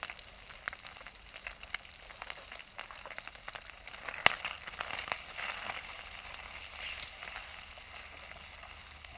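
Chunks of meat sizzling and crackling in hot oil in a frying pan, with a sharp click about halfway through as a fork works the pieces.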